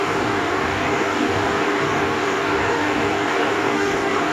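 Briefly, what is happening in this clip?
Steady mechanical hum with a hiss behind it, unchanging in level and pitch.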